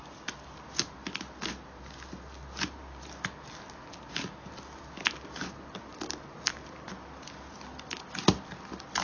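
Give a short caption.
Thick white slime with small blue beads being squeezed, stretched and pressed by hand in a plastic tub: irregular sticky clicks, crackles and pops.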